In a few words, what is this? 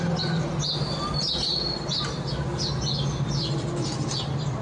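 bird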